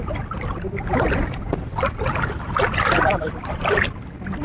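Water splashing in irregular bursts in a shallow river, as people wade and handle a fishing net, with a sharp knock about one and a half seconds in.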